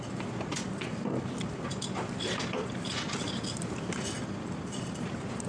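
A banana being peeled and eaten at a desk: soft handling noises with a short thud just under a second in and a few light clicks, over a steady background hiss.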